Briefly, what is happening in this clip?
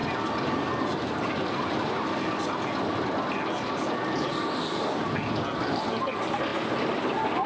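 Spinning wild-mouse roller-coaster car rolling along its steel track toward the chain lift, giving a steady loud rattle and clack of wheels on rail.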